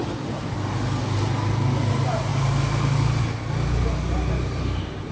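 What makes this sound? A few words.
vehicle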